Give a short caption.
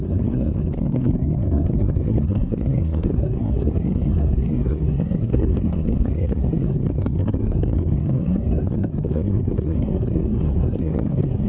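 Mazda MX-5 driven at track speed with the roof down: wind rushing through the open cockpit and buffeting the microphone, over the car's engine and road noise. A loud, steady rumble throughout.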